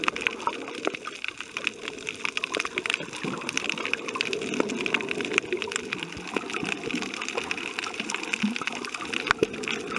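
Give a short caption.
Underwater sound picked up by a submerged camera: a steady rushing wash of water, dotted throughout with many sharp little clicks and crackles.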